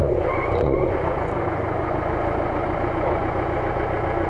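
UAZ-469 off-road vehicle's engine running steadily as it crawls over rocks in a muddy creek bed, with a couple of sharp knocks in the first second.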